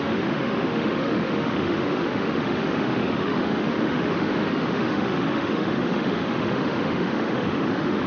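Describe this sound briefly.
Steady rushing of a fast-flowing river, an even wash of water noise.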